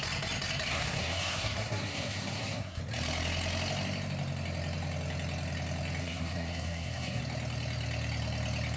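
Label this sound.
tractor engine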